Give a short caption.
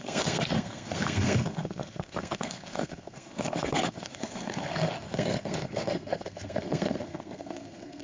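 Camera handling noise: irregular rustling and scraping as the camera brushes through artificial plant leaves and against driftwood.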